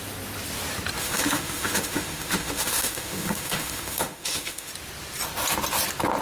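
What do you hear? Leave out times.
A sharpened screwdriver used as a small chisel, clicking and tapping against a car door check held in a steel bench vise as the check is pried apart.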